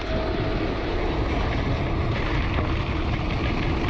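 Wind rushing over the microphone of a handlebar-mounted camera on a moving mountain bike, mixed with the rumble of the tyres rolling on the road. The sound turns a little harsher about two seconds in.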